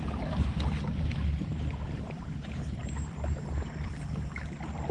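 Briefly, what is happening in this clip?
River water moving and splashing.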